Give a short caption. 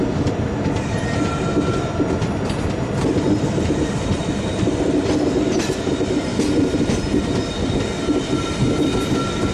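Indian Railways passenger train running, heard from aboard the coach: a steady rumble with the wheels clacking over rail joints, and a thin, high wheel squeal that comes and goes.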